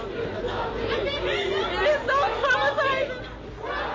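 A woman's voice speaking through tears, the words not intelligible.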